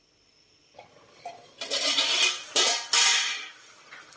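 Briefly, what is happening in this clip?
A metal ladle and lid clattering and scraping against an aluminium cooking pot: a few sharp clinks, two longer noisy scraping stretches.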